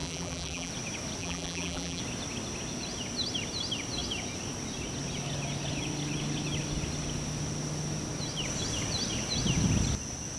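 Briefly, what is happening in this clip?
Marsh ambience: a steady high-pitched insect buzz.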